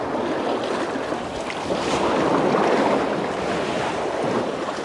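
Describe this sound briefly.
Water sloshing and lapping, rising and falling in slow swells, with wind on the microphone.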